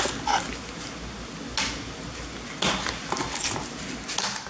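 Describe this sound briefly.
Knife scraping and slicing along raw surf perch fillets on a wooden cutting board as the skin is cut away, in scratchy clusters of strokes, with three sharp single knocks on the board in between.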